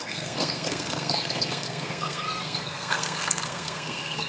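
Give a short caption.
A spatula stirring food in a cooking pot, with repeated scrapes and clinks against the pan over a light sizzle.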